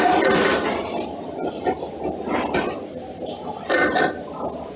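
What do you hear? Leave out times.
A pointed metal tool scratching marks into the metal end cap of a washing-machine motor.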